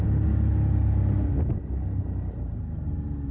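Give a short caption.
Ski-Doo Skandic snowmobile's 900 ACE three-cylinder four-stroke engine running under steady throttle, heard from the rider's seat.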